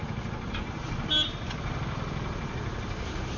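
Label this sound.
road traffic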